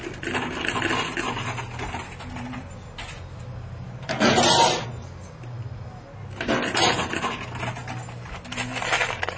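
Peso coins clattering in a coin pusher arcade machine, in three bursts about two seconds apart, the first near the middle and the loudest. A steady low hum runs underneath.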